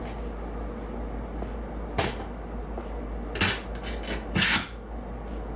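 Stainless steel lever-press French fry cutter clanking as its hinged handle and pusher are worked: three sharp metal clacks about two, three and four seconds in, the last one longer, over a steady background hiss.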